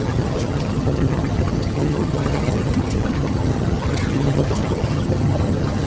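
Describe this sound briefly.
Strong wind buffeting the microphone, with the wash of choppy water around a small boat.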